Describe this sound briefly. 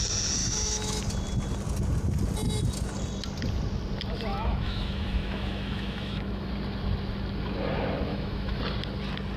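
Waterfront ambience: wind rumbling on the microphone, distant voices, and a steady low mechanical hum.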